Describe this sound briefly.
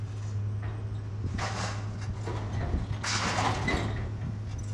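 Scrapyard material-handler crane working with its orange-peel grapple.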